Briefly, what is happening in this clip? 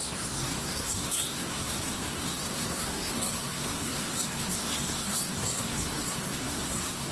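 Tortilla production line running: the oven and conveyor machinery make a steady mechanical noise, with many small rapid clicks and ticks and a few louder clicks.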